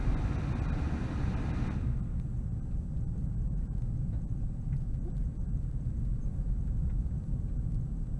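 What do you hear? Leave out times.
Steady low rumble of a car's engine and tyres heard from inside the cabin while driving.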